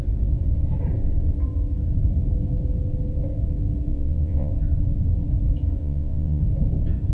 contact microphones recording drone on the metallic parts of the footbridge
10 August, 08:50